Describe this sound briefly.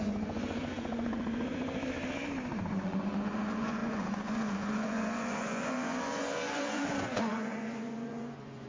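Super 2000 rally cars' 2.0-litre naturally aspirated four-cylinder engines revving hard at speed, one car after another. Engine pitch climbs and drops sharply again and again through gear changes and lifts off the throttle.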